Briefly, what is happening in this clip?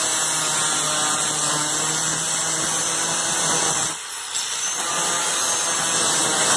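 Small electric cut-off tool with a thin abrasive disc cutting shallow slots in the sheet-steel floor pan. Its whine sags in pitch as the disc bites into the metal, with a few short lulls where the blade eases off.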